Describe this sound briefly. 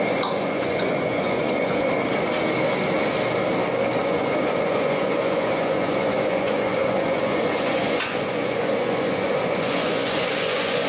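Diced meat frying and sizzling in oil in a wok over a high gas flame, a continuous loud hiss, with a few sharp clinks of the metal ladle against the wok.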